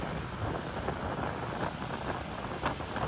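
Wind buffeting the microphone of a moving motorbike, over the steady low hum of its engine and the traffic around it.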